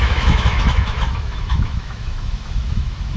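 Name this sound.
mower engine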